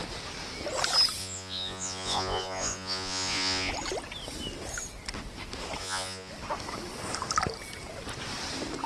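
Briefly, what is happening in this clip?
Kayak paddle strokes in river water as a packraft is paddled: irregular splashes and drips from the blades.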